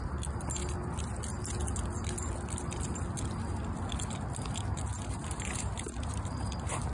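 Metal tags on a walking beagle's collar jingling in quick irregular clinks, over a low steady rumble.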